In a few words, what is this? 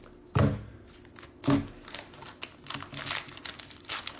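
card pack wrapper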